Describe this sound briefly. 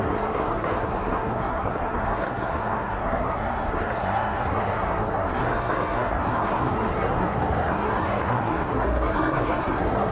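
Heavy motorway traffic passing at speed: lorries and cars giving a steady rush of tyre and engine noise.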